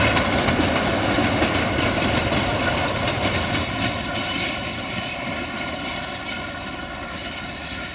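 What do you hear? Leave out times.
060-DA (LDE 2100) diesel-electric locomotive with its Sulzer 12-cylinder diesel running as it passes on its own.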